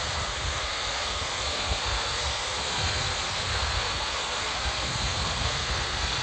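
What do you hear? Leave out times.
Wind buffeting the microphone over a steady rushing hiss, without a break or change.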